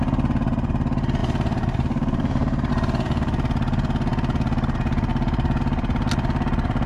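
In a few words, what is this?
engine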